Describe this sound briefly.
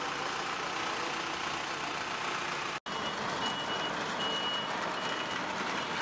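Outdoor vehicle noise: heavy vehicle engines running, with voices in the background.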